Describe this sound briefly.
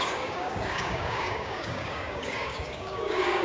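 A basketball being dribbled on a hardwood gym floor, echoing in the hall, over crowd voices.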